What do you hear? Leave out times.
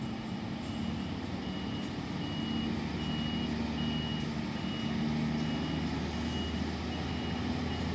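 Scania P360 tractor unit with its DC11 diesel engine running under load as it manoeuvres, its reversing beeper sounding in a steady series.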